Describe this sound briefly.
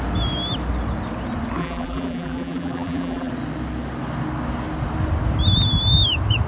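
Steady low rumble on the microphone. Over it come two high, clear whistled calls.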